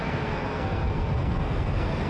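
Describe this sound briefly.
Jet engines of Airbus A320-family airliners running on the runway: a steady rushing noise over a low hum.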